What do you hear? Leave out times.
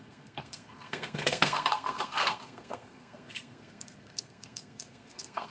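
Breaker bar and socket clinking and clicking against the Porsche Macan's front brake caliper bolts as the bolts are broken loose.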